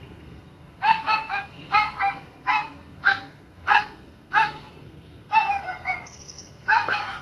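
Recorded dog barks played through a phone's small speaker: a run of short barks, often in pairs, about one to two a second, thin and lacking low end.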